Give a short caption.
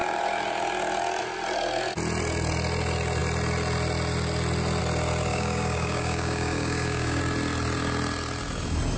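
Corded jigsaw running and cutting through a thick wooden board, its motor and reciprocating blade buzzing steadily.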